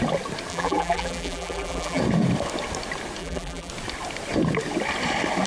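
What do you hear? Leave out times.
Muffled underwater noise picked up by a submerged camera.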